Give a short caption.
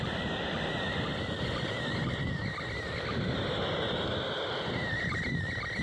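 Slow-scan TV picture signal from the International Space Station coming from the speaker of an Ailunce handheld radio: a warbling tone near 2 kHz with short, evenly spaced dips, the line sync pulses of the image being decoded on a phone.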